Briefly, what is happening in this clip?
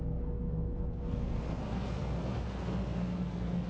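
Laverda M 306 combine harvester running while harvesting rice.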